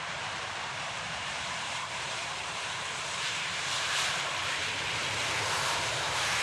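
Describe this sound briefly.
RAF Nimrod's four Rolls-Royce Spey turbofans at takeoff power on the takeoff run.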